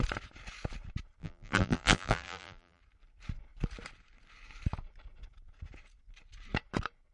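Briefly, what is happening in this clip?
Handling noise from a GoPro camera in its housing on a dog's collar as the dog moves: rapid knocks and clicks with scraping and rubbing, in bursts broken by a few short pauses.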